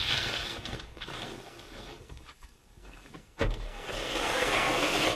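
Rustling and scraping of something being handled, in uneven swishes, with a sharp knock about two-thirds of the way in followed by a louder stretch of scraping.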